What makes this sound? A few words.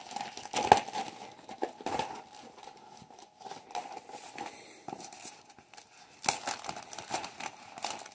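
plastic wrap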